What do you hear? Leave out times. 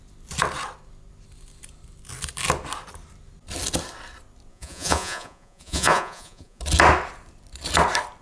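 Chef's knife cutting a red bell pepper on a wooden cutting board.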